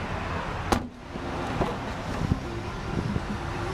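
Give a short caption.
2004 Nissan Pathfinder's 3.5-litre V6 idling steadily.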